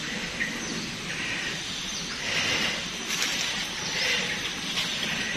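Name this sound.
bird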